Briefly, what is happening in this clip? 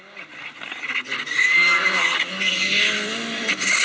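A loud steady droning tone that rises briefly.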